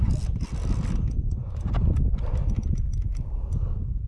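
Wind rumbling on the microphone, with scattered irregular clicks and knocks.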